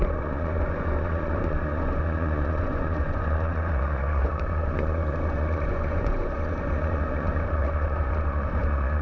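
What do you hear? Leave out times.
Kawasaki Ninja 250 FI's parallel-twin engine running under way, its revs climbing and dropping a few times as the bike rides through traffic, over a steady low rumble.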